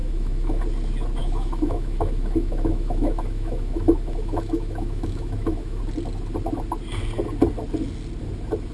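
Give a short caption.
Fishing boat on open water: a steady low rumble with many small irregular taps and slaps of water against the hull.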